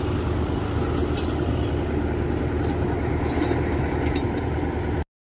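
Kubota DC-105X combine harvester's diesel engine running steadily while the machine is bogged in paddy mud, with some light mechanical clatter. The sound cuts off abruptly near the end.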